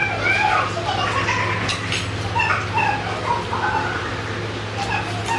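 A dog whimpering in short, high-pitched whines over a steady low hum, with a couple of sharp clicks about one and a half seconds in.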